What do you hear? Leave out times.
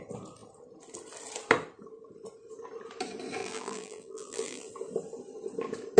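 A steel ladle knocking and scraping against an aluminium pot and a clay pot as hot water is scooped up and poured over rice. There are several sharp knocks.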